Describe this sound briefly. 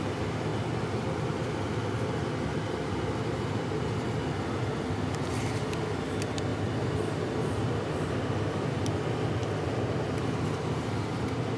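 Steady drone of a running fan or blower, even in level throughout.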